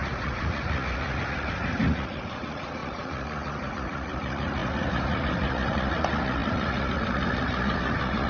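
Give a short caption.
Turbo-diesel 12-valve Cummins inline-six idling steadily.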